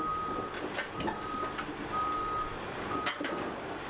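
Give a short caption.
Cat 395 excavator's travel alarm beeping steadily as the machine tracks up onto a trailer, over its running diesel engine, with scattered clanks and knocks from the steel tracks.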